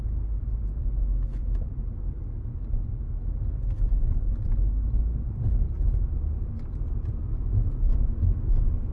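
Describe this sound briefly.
Road and engine noise of a moving car, heard from inside the cabin.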